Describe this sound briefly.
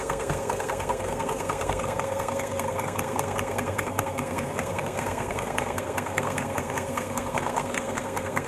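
Belt-driven meat grinder running steadily, its flywheel pulley turning the auger as it grinds cream biscuits into crumbs. A constant mechanical hum with a rapid, even ticking.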